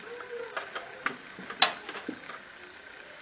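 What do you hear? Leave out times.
A handful of short plastic clicks and taps as a power-supply cable connector is worked into the back of a computer's optical disc drive, with the wire bundle rubbing against the sheet-metal case.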